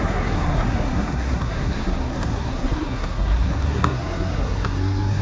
berlin, street crossing, grossbeerenstr - obentrautstr
Berlin, Germany